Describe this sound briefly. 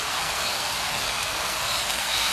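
Outdoor nature ambience.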